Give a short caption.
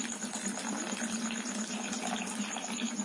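Wet patter and small crackles of freshly boiled rice being ladled out of its hot, starchy cooking water in an aluminium pot.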